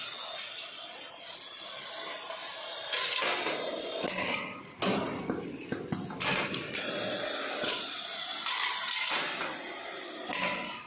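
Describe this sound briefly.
Automatic bagging machine cycling: a run of sharp clicks and knocks from its pneumatic clamps and jaws.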